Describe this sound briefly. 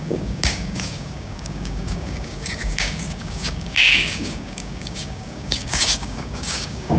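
Hands massaging a person's head and shoulders: rubbing and pressing on hair and skin.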